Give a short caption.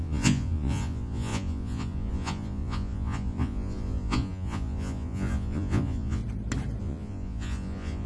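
Metal palette knife cutting through thick paint and tapping and scraping on the board beneath.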